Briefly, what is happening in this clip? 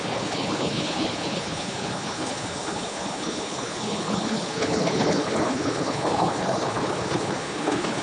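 Model railway goods train running round the layout, its wagon wheels rolling on the track in a continuous rattle that grows louder and fainter as the train circles.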